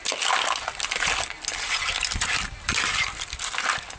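A spoon scraping and clinking against a metal kadai as crab pieces, onion and tomato are stirred and sautéed with ground masala: scattered irregular clicks and scrapes.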